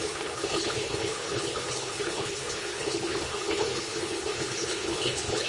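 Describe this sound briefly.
Tap water pouring in a steady stream from a wall-mounted spout into a ceramic washbasin and draining away: an even, unbroken splashing rush.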